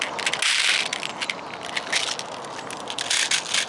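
Airsoft speed loader pressed into a CYMA triple-shot shotgun shell, loading .25 BBs with a dense run of plastic clicks and rattles, busiest about half a second in and again near the end.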